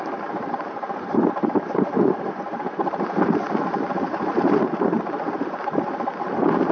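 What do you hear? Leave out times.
Aircraft engine noise, a steady rumble with a faint even tone, with wind buffeting the microphone in irregular gusts.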